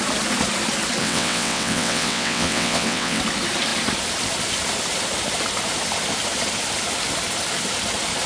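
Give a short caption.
Water running in a stream, a steady even rush.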